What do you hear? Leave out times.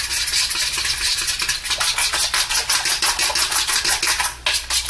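Metal spoon briskly beating egg batter in a plastic mixing bowl: rapid scraping and clicking strokes against the bowl, stopping briefly a few times. It is a harsh, grating sound.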